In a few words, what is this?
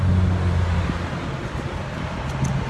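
engine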